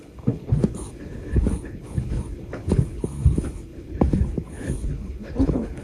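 Long-coat Chihuahua making small nasal snuffles, the 'kupi' sounds of a dog just woken, a soft one every half second to a second, right at the microphone with fur brushing against it.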